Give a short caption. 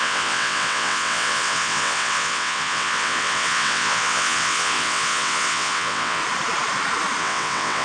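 East i (E926) Shinkansen track-inspection train running past the platform: a steady rushing noise.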